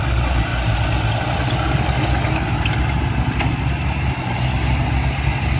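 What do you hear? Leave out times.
Diesel engines of a small crawler bulldozer and a loaded Hyundai dump truck running steadily under load as the bulldozer pushes the mired truck from behind.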